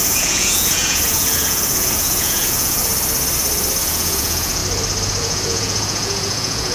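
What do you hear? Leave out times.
Cicadas singing.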